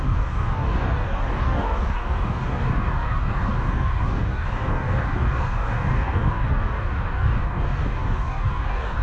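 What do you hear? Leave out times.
Steady wind buffeting on the microphone, with road noise from a Bluetran Lightning 72V electric scooter being ridden.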